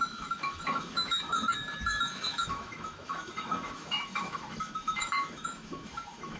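Livestock barn sounds: many short, high chirping or peeping tones, thinning out after about five and a half seconds, mixed with scattered small knocks and rustles.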